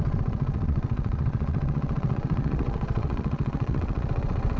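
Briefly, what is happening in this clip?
Motorcycle engine running steadily, a fast even pulse of firing strokes with a deep low hum and no change in pace.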